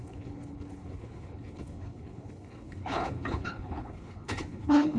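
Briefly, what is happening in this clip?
Truck-yard ambience: a steady low hum, broken by scattered knocks and clicks.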